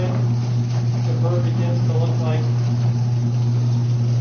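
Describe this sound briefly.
Drum-type chicken feather plucker running: its electric motor and belt drive give a steady hum while the spinning drum strips feathers from a scalded bird held against it.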